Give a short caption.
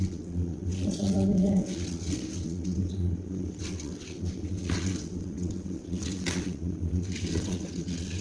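Wet squelching and crackling of a plastic-gloved hand mixing marinated raw chicken pieces and vegetables in a roasting tray: many short irregular clicks over a steady low hum.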